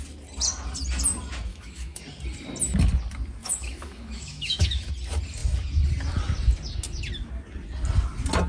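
Small birds chirping in short high calls, with rustling and a few sharp knocks as dry sticks are handled at a fire pit and a metal cooking pot is set onto the stones.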